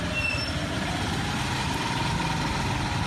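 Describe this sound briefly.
Engine and road noise of a moving vehicle heard from on board: a steady low rumble.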